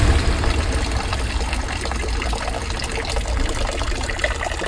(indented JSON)
{
  "date": "2011-07-11 16:13:00",
  "description": "Florac, Rue du Thérond, the fountain",
  "latitude": "44.33",
  "longitude": "3.59",
  "altitude": "550",
  "timezone": "Europe/Paris"
}